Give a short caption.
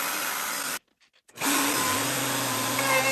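Router on the PantoRouter running with a flush-trim bit, trimming the drilled MDF holes flush with the plywood holes behind them.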